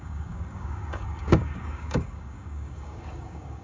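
A car door being handled: a few short clicks and knocks, the sharpest about one and a half seconds in, over a low steady rumble.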